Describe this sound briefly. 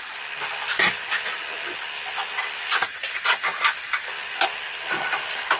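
Bar clamps and wooden cauls being fitted to a glued-up wooden slab: scattered clicks, taps and rattles of metal clamp parts and wood, with a few sharper knocks.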